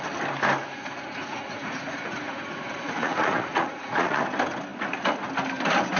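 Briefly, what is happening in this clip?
A 35-tonne Volvo tracked excavator's diesel engine running under working load, with repeated knocks, scrapes and rattles of its steel bucket and tracks against stones and gravel.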